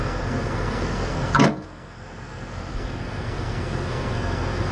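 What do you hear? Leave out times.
Diesel engine of an ASV RT-40 compact track loader running steadily.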